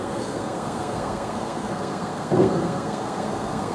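Steady machinery hum in a workshop, with a few faint steady tones running through it.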